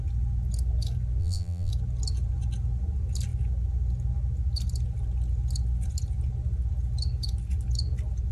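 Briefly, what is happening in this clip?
Crickets chirping.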